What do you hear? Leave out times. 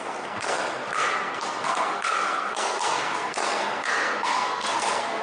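A pickleball rally: a hard plastic pickleball popping off paddles about a dozen times.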